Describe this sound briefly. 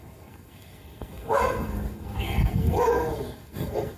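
A dog barking.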